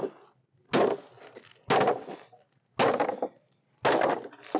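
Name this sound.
wood chopping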